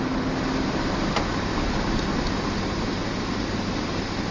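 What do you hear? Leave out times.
Cabin sound of a 1998 Subaru Impreza WRX STi's turbocharged flat-four.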